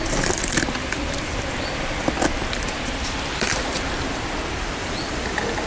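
Cardboard shipping box being handled and opened, giving a few sharp knocks and scrapes; the loudest comes about three and a half seconds in. A steady low background hiss runs underneath.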